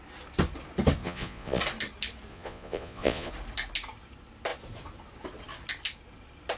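A dog's feet knocking and clicking on a hollow aluminium case as it steps up onto it and shifts about, with a few heavier thuds about half a second in. Sharp high clicks, several in close pairs, come later on.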